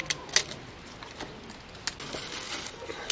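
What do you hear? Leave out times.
Scattered sharp clicks and taps of potatoes being handled and peeled by hand over cut-open plastic jerrycans.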